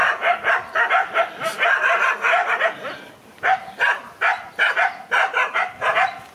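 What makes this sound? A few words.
dog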